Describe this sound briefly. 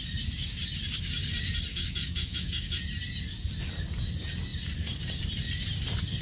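A steady, high-pitched trilling chorus of calling animals, with a low rumble beneath and a few soft squelches and splashes of bare feet wading through mud and shallow water.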